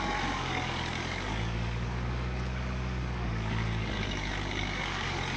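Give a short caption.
Kubota MU4501 tractor's four-cylinder diesel engine running steadily while hauling cage wheels and a leveller through flooded paddy mud.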